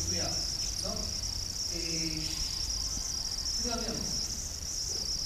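A faint, echoing voice speaking in bursts in a large hall, over a steady high-pitched whine and a low hum.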